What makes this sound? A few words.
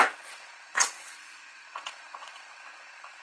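craft tools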